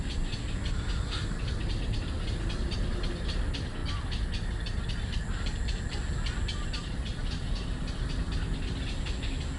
Daan Forest Park, Taipei city, Taiwan - Bird calls
Bird calls, Frogs chirping, in the park
Da’an District, Taipei City, Taiwan